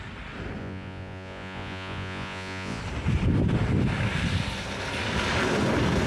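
Volkswagen Amarok pickup with its V6 diesel driving up a sandy track, growing louder as it approaches, with a couple of low thumps about halfway through. Near the end it ploughs through a wide puddle, and the rush of spraying water takes over.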